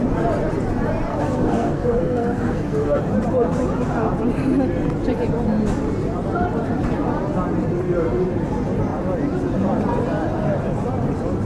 Vetrinjska ulica, Jurčičeva ulica, Maribor, Slovenia - corners for one minute
one minute for this corner - vetrinjska ulica and jurčičeva ulica